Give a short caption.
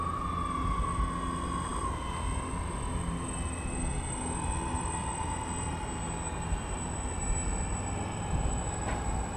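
Propellers of a large multi-engine RC model of the Hughes H-4 Spruce Goose, droning at a pitch that slowly sinks as it throttles back onto the water.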